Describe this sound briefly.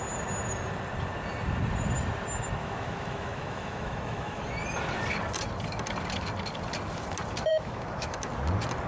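Amtrak passenger train's horn sounding three loud, multi-tone blasts.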